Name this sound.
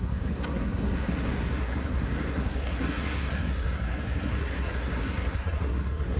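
ATV engine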